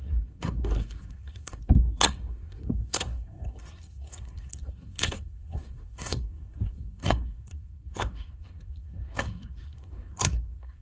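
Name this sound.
slime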